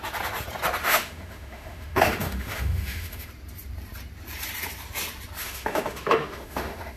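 Cardboard and paper packaging rustling and scraping in short bursts as a small carton is opened and its cardboard insert and paper wrapping are pulled out.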